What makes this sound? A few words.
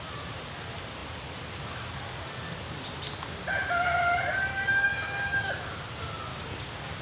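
rooster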